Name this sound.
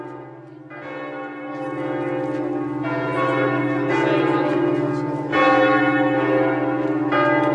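church bell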